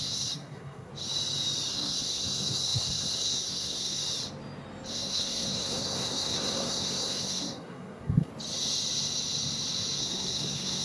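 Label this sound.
insect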